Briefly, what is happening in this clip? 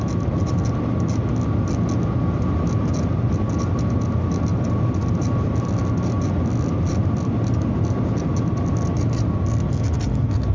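Shanghai Maglev train at about 430 km/h, heard inside the passenger cabin: a steady rushing noise with a steady high tone running through it.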